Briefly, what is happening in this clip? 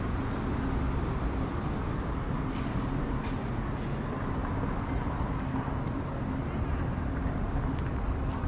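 City street ambience: a steady low hum of traffic.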